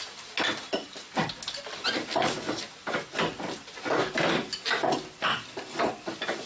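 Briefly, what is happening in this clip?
Metal transmission cooler lines clinking, knocking and scraping against the transmission and frame as they are worked into place by hand.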